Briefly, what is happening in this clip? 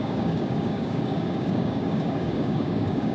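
Steady cabin noise of an Embraer 190 airliner in flight, heard from a passenger seat: the constant low rumble of its turbofan engines and the airflow over the fuselage.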